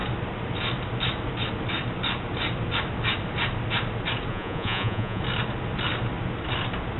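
Hand ratchet with a deep-well socket running in the water pump bolts on a Jeep 4.0-litre inline-six, clicking in a steady rhythm of about three strokes a second.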